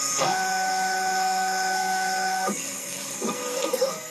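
Stepper motors of a Sherline 5400 CNC mill on a TB6560 driver, moving an axis. A steady whine of several pure tones holds for about two seconds and cuts off, then a shorter, lower move follows with a few clicks.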